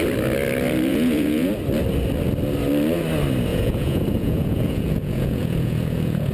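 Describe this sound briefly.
Motocross dirt bike engine revving up and down as the rider accelerates and shifts around the track, heard close from the bike-mounted camera.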